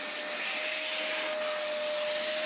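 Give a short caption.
Vacuum cleaner running steadily with a constant motor whine, and repeated short surges of rushing, rubbing hiss as the nozzle is worked over a Bengal cat's fur.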